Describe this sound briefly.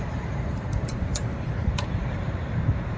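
Traxxas TRX-4 Defender RC crawler working its way down dry, cracked clay.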